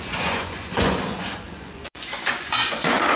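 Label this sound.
sizzling steak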